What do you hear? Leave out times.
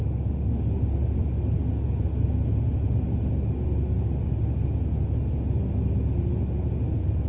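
Cummins ISL9 diesel engine of a 2011 NABI 40-foot transit bus running, heard from inside the bus: a steady low rumble, with a couple of brief clicks.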